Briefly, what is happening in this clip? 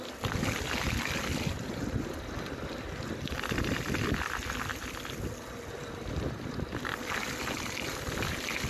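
Bicycle tyres rolling through water on a wet road: a steady hissing wash of spray that swells into louder splashing spells several times.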